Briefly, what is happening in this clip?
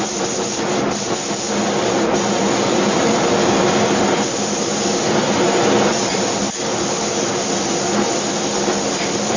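Spray gun hissing steadily as finish is sprayed, over a steady motor hum from the air supply.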